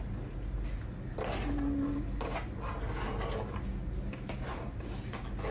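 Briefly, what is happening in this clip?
A knife scraping tomato chunks off a plastic cutting board into a plastic blender jar: scattered scrapes, soft drops and a few sharp clicks.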